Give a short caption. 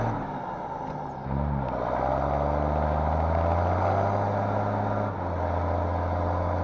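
A tractor's diesel engine running, heard from inside the cab, its revs slowly rising and falling.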